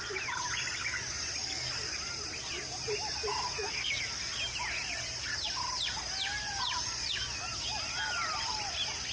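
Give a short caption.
Several birds calling over each other in short whistles, chirps and quick trills, with a few bursts of four or five low repeated notes, over a steady high-pitched drone.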